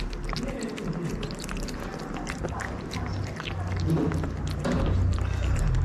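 Two cats eating wet cat food from a plate: a quick run of small clicking chewing and lapping sounds. A low steady hum comes in about halfway through and grows louder toward the end.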